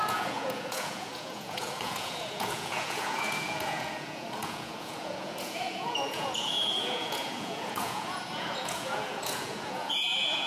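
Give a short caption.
Volleyball play in a gymnasium: sharp knocks of the ball being hit and bounced, short high squeaks of sneakers on the hardwood floor, and players' voices echoing in the hall.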